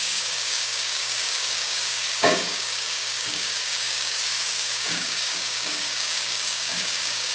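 Salt cod, onion, cherry tomatoes and olives frying in olive oil in an electric skillet: a steady sizzle, with one brief louder noise about two seconds in.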